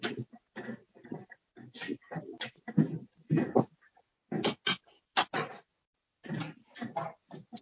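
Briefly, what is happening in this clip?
Wire whisk stirring flour and baking powder in a glass bowl: irregular short scrapes and taps against the glass, each cut off abruptly as heard over a video call.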